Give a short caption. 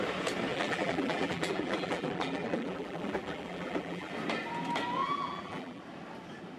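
Railway passenger coaches rolling past at close range, wheels clicking over the rail joints.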